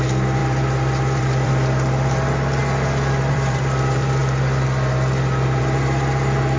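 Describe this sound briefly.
Tractor engine working under load while pulling a mounted plough through the soil, a steady low drone that holds one pitch throughout.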